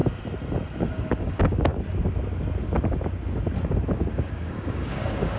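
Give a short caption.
Wind buffeting the microphone: a loud, uneven low rumble with irregular gusts.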